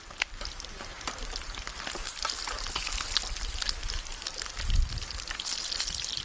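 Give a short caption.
Frogs frying in hot oil in a wok over an open wood fire: a steady sizzle with many small crackles, over a low rumble.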